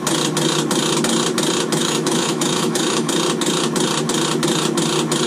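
Navien NCB-240 combi boiler's dual venturi motor running on and on, a steady ratcheting clatter of about four beats a second. This is the loud start-up noise that comes with error code 60, a dual venturi fault, under which the motor keeps operating.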